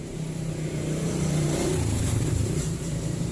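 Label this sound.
engine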